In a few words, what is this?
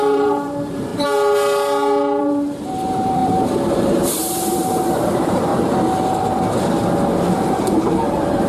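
locomotive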